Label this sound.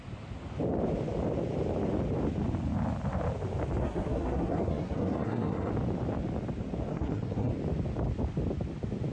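wind and surf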